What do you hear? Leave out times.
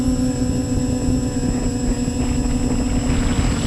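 Quadcopter's electric motors and propellers whining steadily, heard through the onboard camera.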